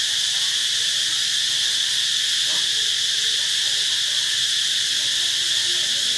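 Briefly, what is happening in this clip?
Steady, high-pitched chorus of insects, unbroken throughout.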